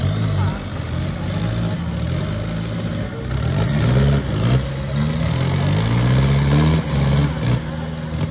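Off-road 4x4 truck's engine revving in repeated surges, its pitch rising and falling several times.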